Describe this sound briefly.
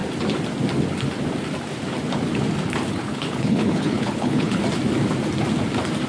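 Rain falling during a thunderstorm.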